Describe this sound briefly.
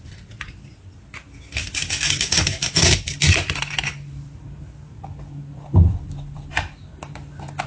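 Velcro ripping as plastic toy food halves are cut apart with a plastic toy knife, in three spells of rasping, with clicks and knocks of plastic on plastic between them.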